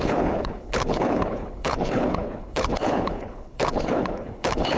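DSA Bush Warrior FN FAL rifle (7.62×51mm) fired semi-automatically: six shots at roughly one per second. Each shot is followed by a long rolling echo.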